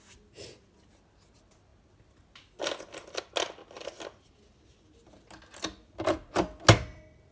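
Nespresso Lattissima Pro capsule machine, just switched on, giving irregular sharp clicks and taps in two clusters, about two and a half seconds in and again about five and a half seconds in, the last click the loudest.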